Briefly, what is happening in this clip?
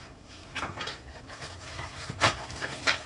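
Rustling of paper and scattered small taps and knocks as someone rummages for a sheet of grid paper among craft supplies.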